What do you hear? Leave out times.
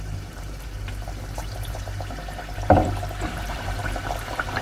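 Meethi tikkiya (sweet flour, sugar and milk dough patties) frying in oil in a karahi on a low flame.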